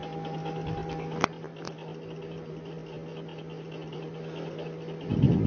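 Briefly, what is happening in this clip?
Metal slotted spatula and tongs lifting boiled chicken pieces out of a pot of broth.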